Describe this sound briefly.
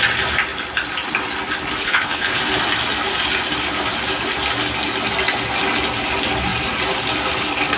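Tofu slices deep-frying in hot oil in an electric nonstick pan.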